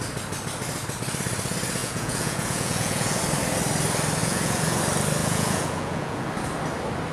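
Steady outdoor background noise, a low hum under a high hiss. It grows louder for a few seconds, then the hiss drops away suddenly about five and a half seconds in.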